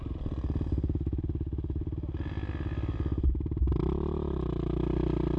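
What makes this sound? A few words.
motorcycle engine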